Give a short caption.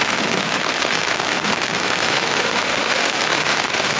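Steady rain hiss throughout.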